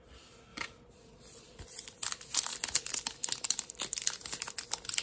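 Foil wrapper of a Topps Big League Baseball card pack crinkling and tearing as it is handled and ripped open, a dense crackle that starts about one and a half seconds in after a couple of light taps.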